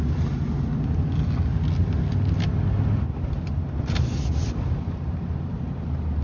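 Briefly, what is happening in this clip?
Inside the cab of a Ford pickup truck driving at low speed: steady engine and road rumble.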